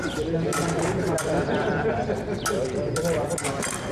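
Rapier blades clicking sharply against each other several times in a fencing exchange, over faint background voices.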